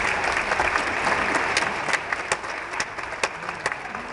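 Theatre audience applauding, a dense mass of clapping that thins out after about two seconds into scattered individual claps, with a few sharp close claps near the end.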